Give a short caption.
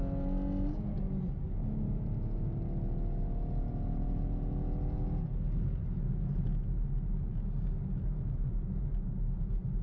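Manual Chevrolet Camaro accelerating hard down a drag strip, heard from inside the cabin.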